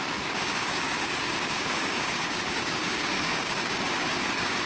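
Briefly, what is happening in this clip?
Heavy rain falling in a steady downpour, an even hiss with no thunder or sudden sounds.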